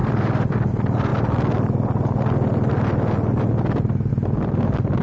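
Engine of a moving vehicle running at a steady speed, a constant low hum, with wind rushing over the microphone.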